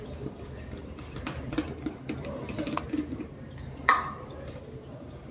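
Small plastic clicks and knocks from a fabric-softener bottle being handled over a washing machine's plastic dispenser drawer, with the sharpest knock about three and a half seconds in.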